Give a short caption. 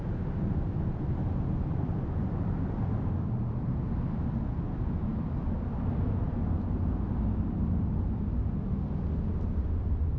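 Steady low rumble of road traffic on the Coronado Bridge overhead.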